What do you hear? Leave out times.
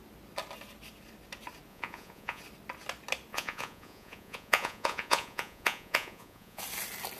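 Silicone pastry brush greasing the inside of a thin disposable aluminium foil loaf pan, the foil ticking and crinkling under it.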